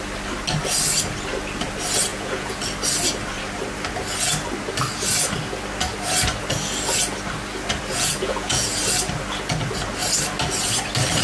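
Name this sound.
knife sharpener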